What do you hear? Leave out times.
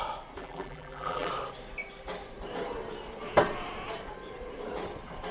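Gym equipment clanking.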